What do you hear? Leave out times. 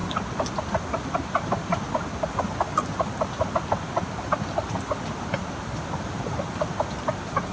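Wild junglefowl clucking faintly in long runs of rapid, evenly spaced clucks.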